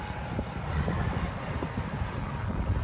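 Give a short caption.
Cat 657G push-pull scraper's diesel engines working hard as it self-loads dirt into its bowl, a steady heavy rumble with a faint high whine over it.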